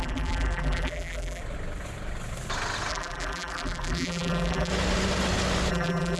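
Short clips of four-wheel-drive vehicle engines running, cut together with abrupt changes; from about halfway through, a loud steady engine note from a 4WD driving up a gravel track.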